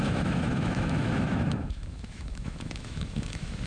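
Air blown through a fire-blowing pipe into a wood campfire: a steady rushing whoosh that stops sharply about two seconds in. Crackling and sharp pops from the burning wood follow.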